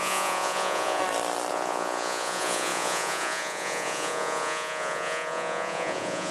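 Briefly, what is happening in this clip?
Several 125-class outlaw kart engines racing at high revs, their pitch rising and falling as the karts accelerate out of the turns and pass by.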